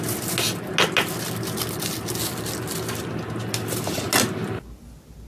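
A kitchen knife knocking and scraping on a wooden cutting board as boiled pork is sliced: a few sharp knocks, two of them close together about a second in, over a steady low hum. Everything stops abruptly near the end, leaving near silence.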